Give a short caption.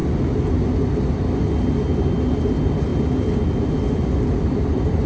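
Airbus A321neo cabin noise in flight, heard from a window seat over the wing: a steady low rumble of engines and airflow.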